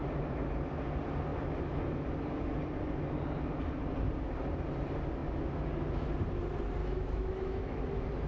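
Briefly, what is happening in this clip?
Budapest Metro line 2 train running, heard from inside the carriage.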